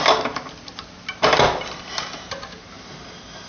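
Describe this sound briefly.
Tennis string being woven and pulled through the main strings of a racquet, in repeated rubbing swishes, with a few sharp clicks and knocks from the NEOS 1000 stringing machine.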